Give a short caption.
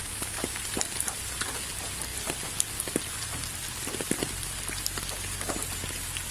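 Steady rain: an even hiss studded with many sharp individual drop impacts.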